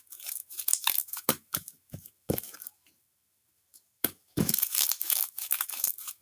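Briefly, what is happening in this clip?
Unicorn gloss slime, still a little sticky after a little activator has been added, being kneaded and pulled by hand on a hardcover book: a quick, irregular run of short sticky snaps.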